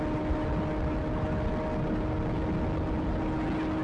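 Kawasaki ZX-25R's four-cylinder engine running at a steady pitch while cruising in fifth gear at about 95 km/h. Heavy wind and road noise buffets the microphone over the engine.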